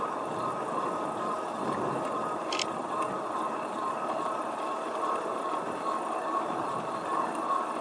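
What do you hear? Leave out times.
Steady rolling noise of a small ride's wheels on asphalt.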